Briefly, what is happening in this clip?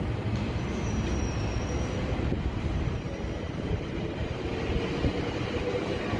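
GO Transit commuter train running with a steady rumble.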